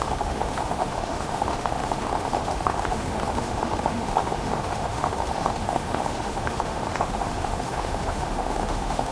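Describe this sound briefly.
Chilli cooking in a pan, bubbling steadily with many small pops.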